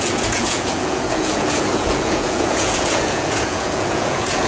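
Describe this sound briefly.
Several 1:24 scale slot cars running on a multi-lane track: a steady whir of motors and tyres with irregular sharp clicks and clatter as the cars pass over the track.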